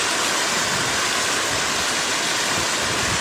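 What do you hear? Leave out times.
Floodwater pouring across a road and over its edge, a loud, steady rushing of water.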